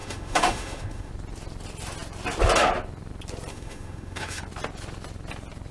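Paper instruction sheets and plastic-bagged kit parts rustling as they are handled in a cardboard box: a few short rustles, the loudest about two and a half seconds in.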